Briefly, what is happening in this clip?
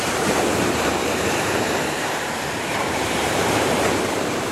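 Small surf breaking and washing up a gravelly beach: a steady hiss that swells and fades as each wave comes in.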